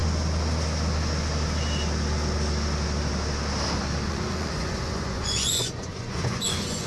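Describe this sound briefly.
Engine and road noise of a vehicle driving along a paved road, heard from inside the cab as a steady low drone.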